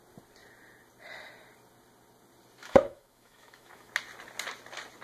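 A thick hardcover textbook being opened on a table: one loud thud about three seconds in as the heavy cover drops open, then quick rustling and flicking of paper pages.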